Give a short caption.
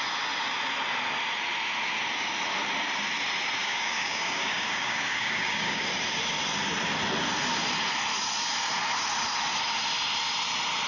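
Jet noise from BAE Hawk Mk 65 jet trainers, each powered by a Rolls-Royce Turbomeca Adour turbofan, flying an aerobatic display. It is a steady, loud rush with a high whine held through it.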